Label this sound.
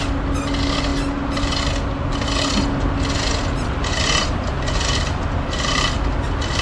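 ship machinery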